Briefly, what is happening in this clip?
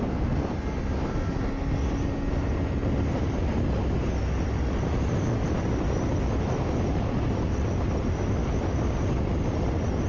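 Steady wind rush over the microphone with a 2024 Kawasaki Ninja 500's parallel-twin engine running underneath, the motorcycle under way.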